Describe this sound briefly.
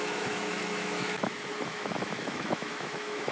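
Steady motor hum with a few light knocks.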